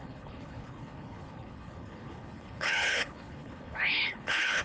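A crow cawing twice, two loud harsh caws about three seconds in and again near the end, with a cat giving a short meow between them.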